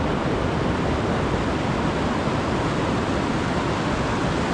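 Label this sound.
waterfall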